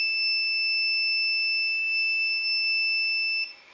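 Artillery Genius Pro 3D printer's buzzer sounding one long, steady, high beep: the filament runout alarm, given because the runout sensor detects no filament and the print has been paused. It cuts off about three and a half seconds in.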